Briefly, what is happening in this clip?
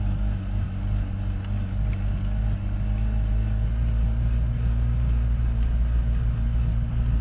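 A UAZ off-roader's engine running as it drives through tall grass.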